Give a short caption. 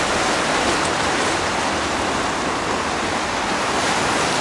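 Wind rushing over the microphone above the wash of choppy sea, a steady noise.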